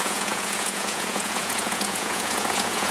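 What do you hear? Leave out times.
Steady rain falling, with rainwater running out of a collection pipe and splashing into a storage tank.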